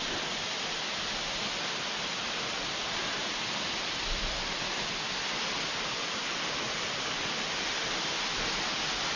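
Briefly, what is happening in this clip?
Poundingmill Branch Falls, a waterfall sliding down a steep rock face, giving a steady, even rush of falling water.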